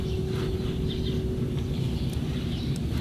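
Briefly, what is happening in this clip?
Small birds chirping intermittently over a steady low rumble and a faint constant hum, with light handling noises as grease is worked by hand into a CV joint.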